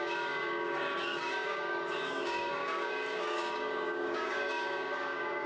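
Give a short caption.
Church bells pealing loudly: a fast, uneven run of many strokes from several bells, their tones overlapping and ringing on without pause.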